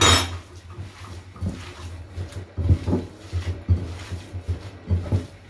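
A metal spoon clinks as it is set down at the start, then bare hands squish and knead minced meat for kefta in a bowl, with soft wet squelches coming irregularly every second or so.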